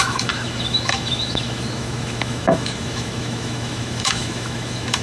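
A few short, sharp clicks and knocks at irregular intervals, the loudest about two and a half seconds in and another just over a second later, over a faint steady hum.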